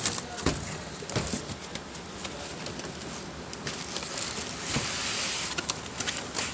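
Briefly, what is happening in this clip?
Packing materials being handled: plastic air-cushion wrap and bags crinkling, and foam blocks and cardboard flaps knocking and scraping.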